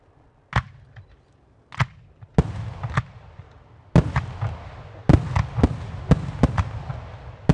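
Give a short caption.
Firework batteries firing a finale.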